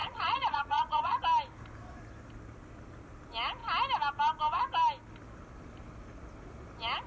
Speech > Solo speech
Nhẵn Thái Bà Con Cô Bác Ơi
Woman sell fruit. Record use iPhone 7 Plus 2024.12.04 07:56.
business, fruit, viet, voice